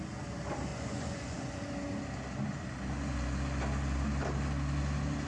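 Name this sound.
excavator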